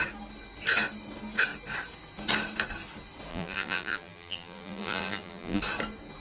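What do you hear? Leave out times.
Kitchen knife cutting a tomato on a ceramic plate: irregular clicks and taps of the blade striking the plate.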